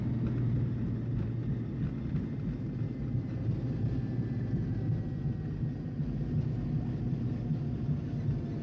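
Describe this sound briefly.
Jet airliner slowing down on the runway after touchdown, heard from inside the cabin.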